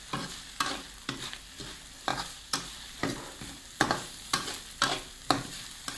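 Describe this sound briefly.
Metal spatula scraping and tossing a minced mixture in a wok over a steady frying sizzle.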